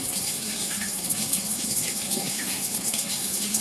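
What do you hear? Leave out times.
Reef aquarium water circulating: a steady fine trickle and fizz of water and small bubbles over a low, even pump hum.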